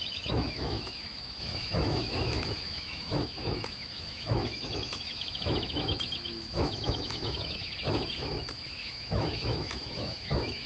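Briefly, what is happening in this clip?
Rural ambience.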